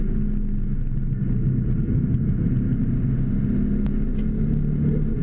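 Car engine heard from inside the cabin, running steadily under load while driving a circuit, its low note holding without big revs up or down. A single sharp click about four seconds in.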